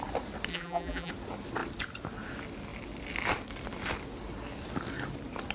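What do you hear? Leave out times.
Chewing and crunching of dried gamtae seaweed sheets, with the brittle sheets crackling as they are torn by hand. A dense run of short, crisp crackles throughout.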